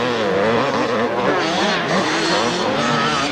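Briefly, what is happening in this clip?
Motocross bikes' two-stroke engines racing around a dirt track, their pitch constantly rising and falling as the riders throttle on and off over the jumps, with more than one engine heard at once.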